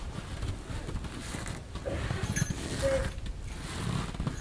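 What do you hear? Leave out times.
Heavy canvas of a Sibley bell tent rustling and scraping as the tent is pushed up on its centre pole.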